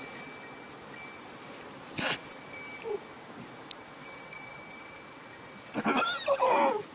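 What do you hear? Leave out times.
Goats bleating.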